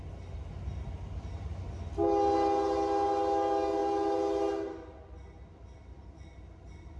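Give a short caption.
CSX freight locomotive air horn sounding a chord in a run of blasts.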